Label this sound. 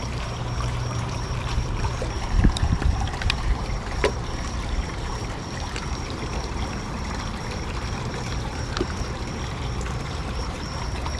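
motor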